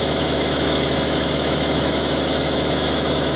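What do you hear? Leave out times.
Engine driving a pump, running steadily at about half throttle under automatic throttle control, with the pump under load and building outlet pressure toward its set point.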